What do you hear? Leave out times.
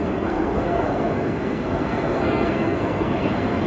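Jet noise from a Boeing 747-8's four GEnx turbofan engines on approach, a steady roar that grows louder as the airliner comes nearer.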